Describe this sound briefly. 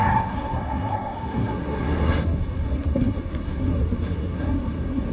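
Passenger train running, a steady low rumble of the moving coach.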